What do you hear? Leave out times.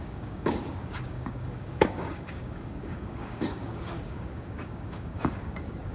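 Tennis rally.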